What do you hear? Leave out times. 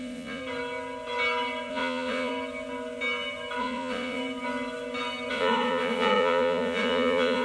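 The seven smaller bells (Re3 to Do4) of an eight-bell De Poli swinging-bell peal in C, rung as a 'distesa' that starts from the smallest bell. Lower bells join one after another, several times over, so that the peal grows fuller and louder.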